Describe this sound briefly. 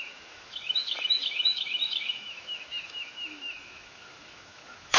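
A bird sings two rapid runs of repeated high notes over quiet outdoor background.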